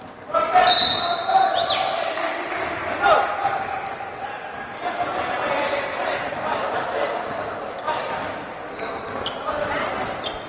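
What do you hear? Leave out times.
Basketball game in a large sports hall: a ball bouncing on the court floor amid players' shouts and calls.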